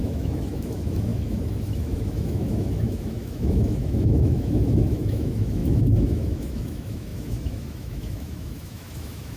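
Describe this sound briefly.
Thunder from lightning about 10 km away.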